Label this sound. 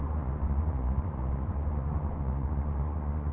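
road traffic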